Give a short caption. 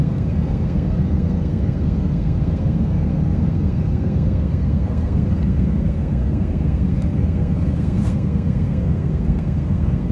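Airbus A319 jet engines heard from inside the passenger cabin: a steady low rumble while the aircraft taxis onto the runway.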